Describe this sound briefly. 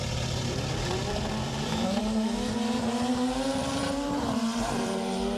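Drag-racing car engine held at steady revs.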